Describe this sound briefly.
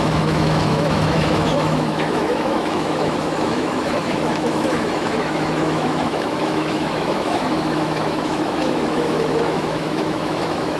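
Singapore MRT train running, heard inside the carriage.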